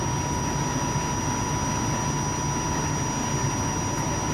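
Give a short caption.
Steady rumble of a Blue Line light rail car running, with a constant high whine over it, as heard from inside the car.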